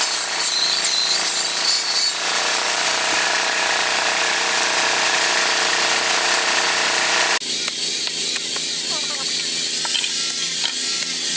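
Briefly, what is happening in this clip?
Circular saw blade on a homemade saw table cutting through a log, a dense rasping run with a high whine that comes and goes.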